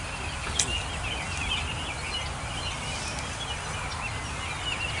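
Birds chirping in the trees, a string of short repeated calls that thin out after the first few seconds, over a steady low outdoor rumble. A single sharp click comes about a second in.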